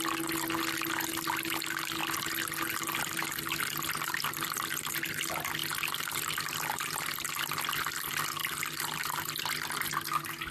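Water running from a bamboo spout and splashing onto a bamboo trough and into an aquarium: a steady trickling splash, fading out near the end.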